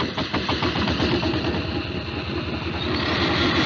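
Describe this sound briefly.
Steam roller getting under way.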